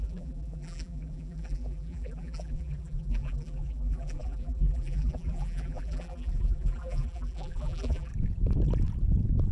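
Small waves lapping and splashing among the stones of a rocky shoreline, many small irregular splashes, with wind rumbling on the microphone underneath; a stronger gust swells near the end.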